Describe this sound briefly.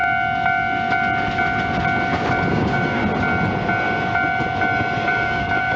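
A level-crossing warning bell ringing steadily in regular strokes while a train approaches and passes.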